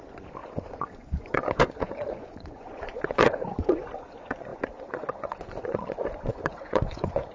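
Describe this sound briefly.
Sea water sloshing, gurgling and splashing around a half-submerged camera housing, with irregular knocks, sounding muffled as the microphone dips in and out of the water.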